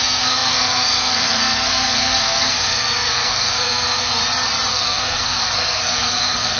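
Small toy quadcopter drone hovering, its propellers and motors giving a steady whirring buzz at an even level.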